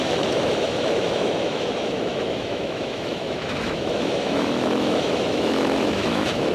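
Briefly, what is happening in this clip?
Dirt bike engine running hard on a trail ride, its pitch rising and falling as the rider works the throttle and gears.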